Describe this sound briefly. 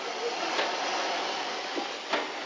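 Steam hissing steadily from a wrecked steam locomotive.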